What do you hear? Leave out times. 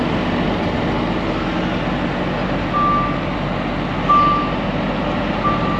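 Volvo FH540 truck's diesel engine running, heard inside the cab.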